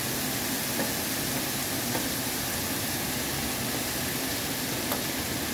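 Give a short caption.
Heavy rain pouring steadily onto paving, cars and roads, a continuous hiss.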